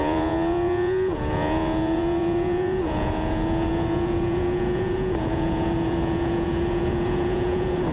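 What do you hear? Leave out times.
Suzuki Hayabusa's 1300 cc inline-four at full throttle, heard onboard.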